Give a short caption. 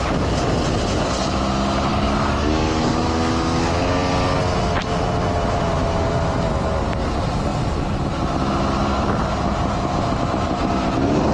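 Sherco trials motorcycle engine running under way, its pitch climbing and dropping several times as it is revved through the gears, with wind noise on the microphone.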